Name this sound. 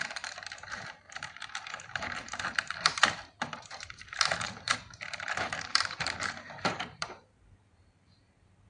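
plastic parts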